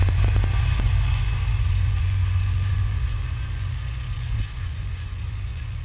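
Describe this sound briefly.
Polaris Ranger side-by-side UTV running as it drives past and away.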